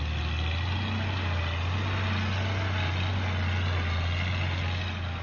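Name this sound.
truck engine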